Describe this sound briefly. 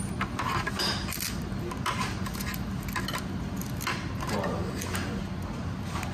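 Small cracks and snaps of a cooked blue crab's shell and gills being pulled apart by hand as the crab is cleaned for picking.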